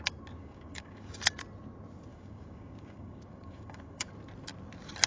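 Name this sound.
train horn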